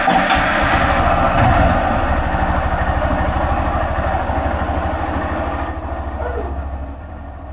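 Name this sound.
motorcycle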